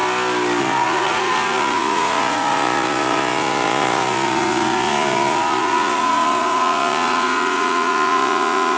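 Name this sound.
car engine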